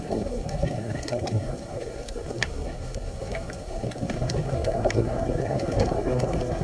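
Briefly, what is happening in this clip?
Muffled underwater noise picked up through a dive camera's housing.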